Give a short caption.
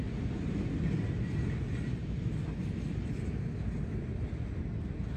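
Freight train cars rolling past: a steady rumble of steel wheels on the rails as flatcars, boxcars and covered hoppers go by.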